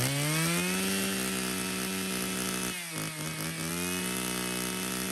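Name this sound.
brush cutter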